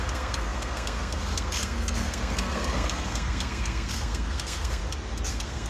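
Wind-up timer on an electric tyre-patch vulcanizing press ticking steadily while it counts down the curing time of a patch on a truck inner tube, over a low hum.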